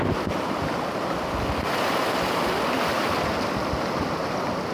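Heavy rain pouring down and splashing into puddles in a steady hiss, with a brief knock right at the start.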